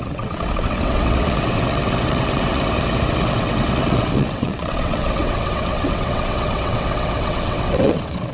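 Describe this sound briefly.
Diesel engine of a Wirtgen W1000F cold milling machine running steadily, with a fast, even clatter.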